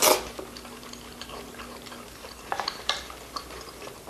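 Eating noises: a short mouth sound from a wooden spoon in the mouth just after the start, then a few light clicks of the spoon and fingers against the plate.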